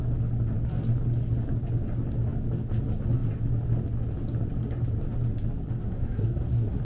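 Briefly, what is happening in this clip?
Fire burning, with scattered small crackles and pops over a steady low rumble.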